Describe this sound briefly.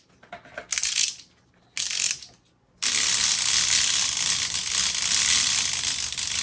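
Wooden gear mechanism of a UGears Windstorm Dragon model kit running after being wound up, a loud rattling, ratchet-like clatter of wooden gears.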